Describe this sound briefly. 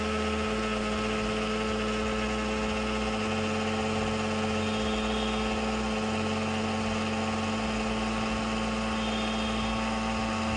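Preethi 750-watt kitchen mixer grinder running at full speed with a steady, even whine, its steel jar grinding coconut and whole spices with coconut water into a fine paste.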